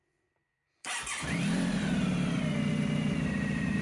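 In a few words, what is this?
motorcycle engine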